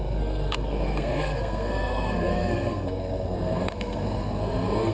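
100cc McCulloch MC8 two-stroke kart engine running at low revs, its pitch wandering up and down. Two sharp knocks come from a hand bumping the helmet camera, one about a second in and one near four seconds.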